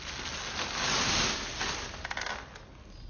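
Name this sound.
plastic bag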